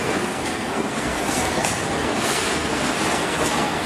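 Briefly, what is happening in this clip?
Freight train of autorack cars rolling past at speed, loud and steady.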